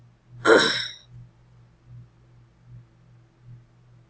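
A woman sighs once, a short breathy exhale about a second in. After it there is only a faint low hum.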